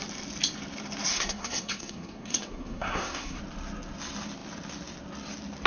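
Crisp fried breadcrumb crust of a twisted-dough hot dog crackling as it is pulled apart by hand, with scattered small crunches and a brief rustle about two and a half seconds in.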